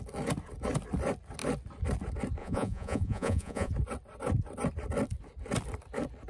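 Knife blade scraping and shaving a stick of fatwood (resin-rich pine), a quick run of repeated strokes peeling off curls of shavings.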